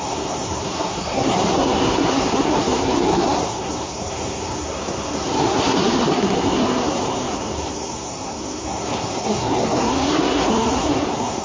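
Harbour water washing against the waterfront, swelling and easing every few seconds, over a steady low hum.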